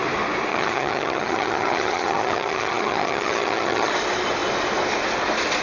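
London Underground Northern Line train running through a tunnel, heard from inside the carriage: a steady rush and rumble of wheels on rails with faint steady tones over it.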